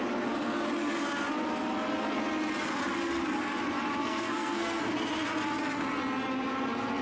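Several Legend race cars' motorcycle-derived four-cylinder engines running at racing speed around a short oval, a steady high-revving drone whose pitch drifts gently up and down as the cars lap.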